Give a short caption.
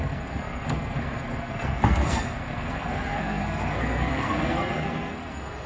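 Mack LEU garbage truck's diesel engine running and revving as it works between stops, with air brakes hissing and a few sharp knocks and bangs from carts and the lifting gear.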